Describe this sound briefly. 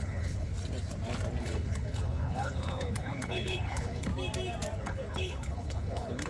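Background voices chattering over a steady low rumble of traffic.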